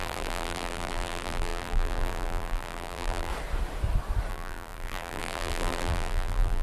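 Outdoor wind buffeting the microphone: an uneven low rumble under a steady rushing noise that swells briefly about five and a half seconds in.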